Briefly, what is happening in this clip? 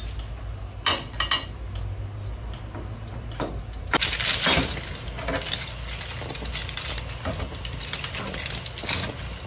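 Chinese cleaver chopping cabbage on a plastic cutting board.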